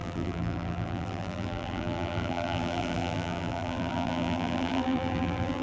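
Sydney Trains Millennium (M set) electric double-deck train at the platform: a steady hum with several machine-like tones that slowly rise in pitch from about one and a half seconds in.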